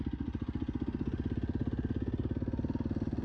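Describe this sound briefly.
Yamaha dirt bike engine under way, revving up and backing off as the rider accelerates and shifts.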